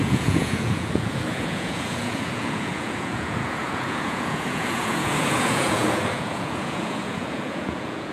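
Wet-street traffic ambience: a steady hiss of tyres on wet asphalt that swells as a car passes about five and a half seconds in, then fades. There are a few low thumps near the start.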